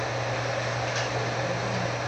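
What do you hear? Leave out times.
Room tone in a pause between spoken phrases: a steady low hum over an even background hiss.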